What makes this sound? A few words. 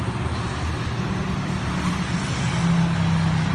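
motor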